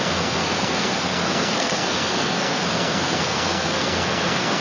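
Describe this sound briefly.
Triple Falls, a large multi-tiered waterfall, with water rushing steadily over wide rock ledges in an unbroken, even wash of noise.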